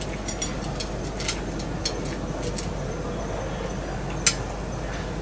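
A cat eating dry kibble from a metal dish: a run of small clicks and clinks for a few seconds, then one sharper click about four seconds in.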